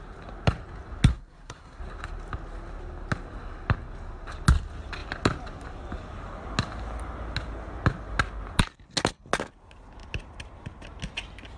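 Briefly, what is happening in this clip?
Football bouncing on paved ground.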